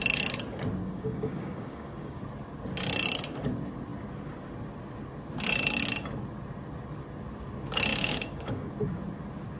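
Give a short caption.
A socket ratchet wrench clicking in short bursts as a bolt on a David Bradley walking tractor's engine is turned.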